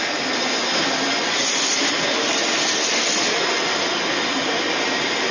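Vacuum hold-down blower of a Plycutter cutting table running steadily with a rushing sound and a thin high whine, at 70% vacuum with half the table's zone open. Plastic film crackles for a couple of seconds starting about one and a half seconds in as it is drawn down onto the bed.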